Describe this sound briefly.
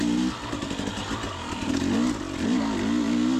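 Husqvarna TE 250i fuel-injected two-stroke dirt bike engine revving up and down under constantly changing throttle.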